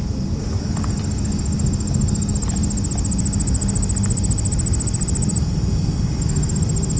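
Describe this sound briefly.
Summer field insects.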